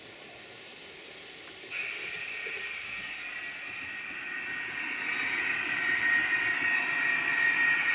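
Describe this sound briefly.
Model trains running round a layout.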